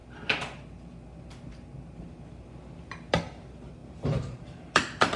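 About half a dozen separate clicks and knocks of kitchen utensils as a metal cookie scoop is fetched and handled at the counter, the sharpest two close together near the end.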